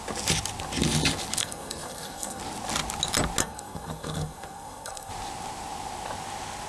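Small sharp clicks and light rattles from a camera removal tool and the phone's circuit board as the camera module of a Nokia 6300 is unlocked and lifted out. The loudest clicks come close together about three seconds in, over a faint steady hum.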